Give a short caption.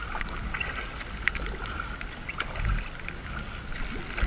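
Kayak paddling on calm river water: paddle blades dipping and splashing, water dripping, with scattered small ticks and a low rumble underneath.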